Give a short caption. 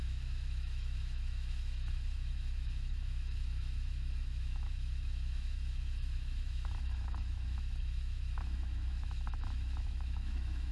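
Outboard motor of a small Polarcirkel boat running steadily at low speed, a deep constant drone.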